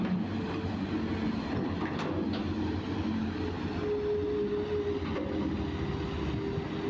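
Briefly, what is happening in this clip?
Diesel engines of a Hitachi excavator and a dump truck running steadily as the excavator loads soil into the truck bed, with a few sharp knocks over the engine noise.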